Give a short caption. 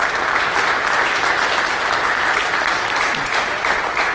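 Audience applauding.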